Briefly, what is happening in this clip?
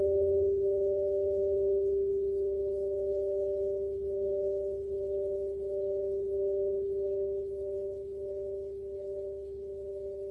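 A Burmese whirling gong (kyeezee) left ringing after a strike, two clear tones sustained and slowly dying away, the higher one pulsing in a slow, even wobble as the gong turns.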